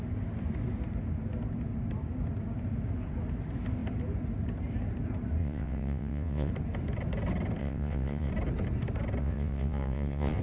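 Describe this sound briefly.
City bus running in traffic, heard from inside.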